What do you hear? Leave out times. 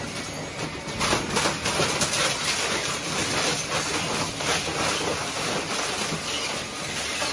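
Heavy machinery of a refrigerator recycling line running, with a shredder crunching fridge panels: a loud, steady clatter and rattle full of knocks.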